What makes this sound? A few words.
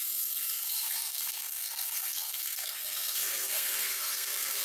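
water tap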